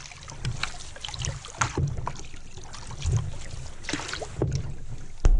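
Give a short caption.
Canoe under paddle: water swishing and splashing along the hull with each stroke, over a throbbing rumble and frequent knocks carried through the boat to the camera mount, which gives the sound a clunky tone.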